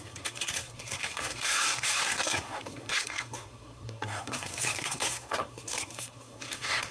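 Unboxing noises: a cardboard box being opened and a plastic clamshell tray and paper manual handled, a run of rustles, scrapes and sharp clicks. The sharpest clicks come just after the start and about five and a half seconds in.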